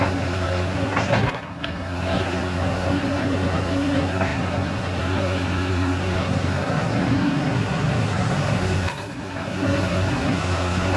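Volvo EC160C excavator's diesel engine running steadily under hydraulic load while it dumps a bucket of clay into a dump truck. A few clanks near the start, and the engine note drops off briefly twice.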